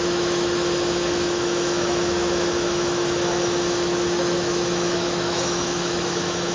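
Kuraki KBT-11WA CNC horizontal boring mill running: a steady machine hum with one constant tone over an even whir, unchanging throughout.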